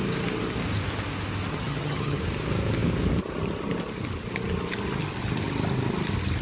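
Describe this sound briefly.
A motor vehicle's engine running steadily as it drives through shallow floodwater on a street, with water swishing around it.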